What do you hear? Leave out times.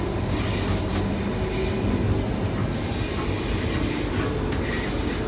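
Cabin noise of a Queensland Rail New Generation Rollingstock electric train running along the line: a steady rumble of wheels on track.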